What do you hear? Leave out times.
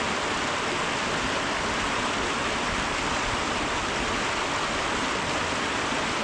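River water rushing and churning over rock rapids, a steady, unbroken rush.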